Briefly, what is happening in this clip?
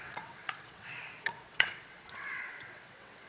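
Hands squishing raw chicken leg pieces through a thick green marinade in a glass bowl, with sharp clicks as fingers and chicken knock against the glass.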